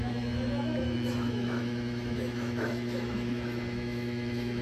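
Steady low hum made of several held tones, with faint scattered sounds over it.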